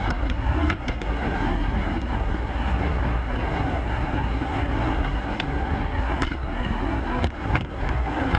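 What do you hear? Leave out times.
Motor of a small racing garvey boat running steadily at high speed, with water rushing past the hull and scattered brief knocks as it slaps over the chop.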